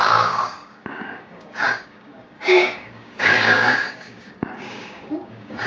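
Snoring from a plush toy bear: a string of about five snores, two long ones at the start and in the middle, with shorter ones between.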